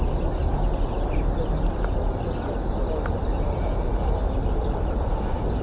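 Outdoor city ambience on a windy seafront: a steady, deep rumble of traffic and wind buffeting the microphone, with a few faint high chirps.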